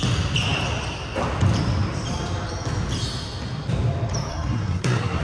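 Basketball bouncing on a hardwood gym court, echoing in a large hall, with people's voices.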